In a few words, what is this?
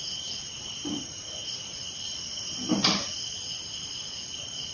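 insects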